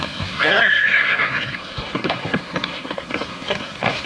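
A horse whinnies once, starting about half a second in and lasting about a second, falling in pitch, over the steady clip-clop of hooves.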